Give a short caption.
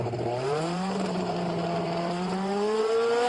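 ZAZ Zaporozhets engine revving hard and accelerating from a drag-race launch, its pitch climbing and dropping several times through gear changes.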